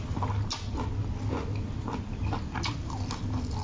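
Close-up wet chewing and mouth clicks of a person eating grilled squid and raw greens, with scattered sharp smacks, the loudest about three-quarters of a second in. A steady low hum runs underneath.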